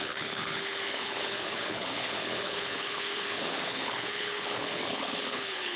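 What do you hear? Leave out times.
Electric hand mixer running at a steady speed, its beaters whipping egg whites with powdered sugar in a plastic bowl.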